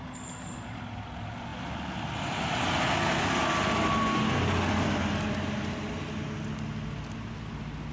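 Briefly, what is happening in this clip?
Fire engine driving past.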